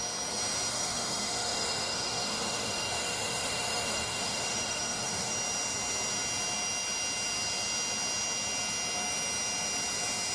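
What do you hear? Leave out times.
Bombardier Dash 8 Q400 turboprop taxiing close by, its two Pratt & Whitney PW150A engines and propellers giving a steady low drone.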